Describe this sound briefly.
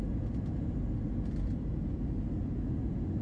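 Cabin noise inside an Airbus A320-212 airliner on its approach: a steady, loud low rumble of the engines and airflow with a faint thin whine over it.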